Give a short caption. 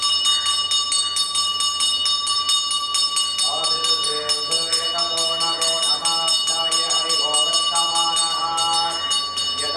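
A ritual hand bell rung continuously with fast, even strokes, its high ringing tone held throughout, as it is during a puja offering of incense.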